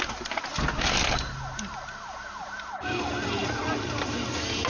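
Police siren in a fast yelp, its wail falling again and again in quick repeats. A thump comes about a second in and a sharp tap near the end.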